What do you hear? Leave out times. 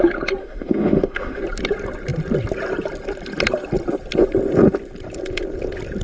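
Water gurgling and sloshing.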